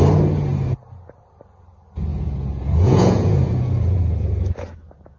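The Chevrolet Camaro's 6.2-litre LS3 V8 is revved twice with the car standing still. First comes a sharp rev about a second long that cuts back to a low idle. About two seconds later a longer rev climbs, holds for a couple of seconds and drops back to idle near the end.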